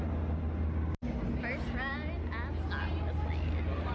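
A steady low hum with people's voices over it, broken by a split-second cut to silence about a second in.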